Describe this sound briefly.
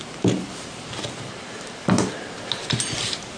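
Hand tools and an opened hard drive handled on a tabletop: scattered light clicks and knocks.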